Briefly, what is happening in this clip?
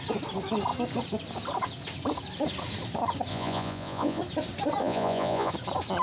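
A flock of chickens clucking continuously as they feed, many short overlapping calls.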